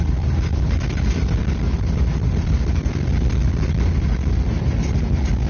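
A vehicle driving along an unpaved dirt road: a steady, loud low rumble of engine, tyres and wind.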